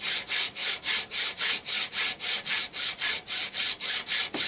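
A hand file rasping back and forth across a metal coin in quick, even strokes, about four a second. It is levelling the ground-down face of the coin and taking off the last high spot.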